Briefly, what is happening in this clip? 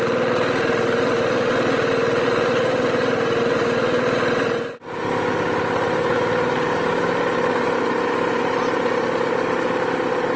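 Workshop machinery running steadily, heard in several clips joined by abrupt cuts; the pitch of its hum changes from one clip to the next.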